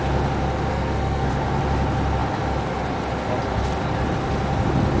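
Fishing boat's engine running steadily: a continuous low drone with a thin, steady whine above it.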